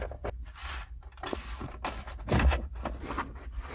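Cables being pulled through a plastic trim channel: scattered rustles and scrapes of wire against the panel, with a louder thump about two and a half seconds in.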